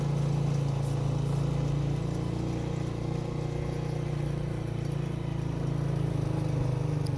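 Honda CG125 motorcycle's single-cylinder four-stroke engine pulling steadily under load up a steep hill, heard from the rider's seat, its level easing slightly in the middle and picking up again near the end.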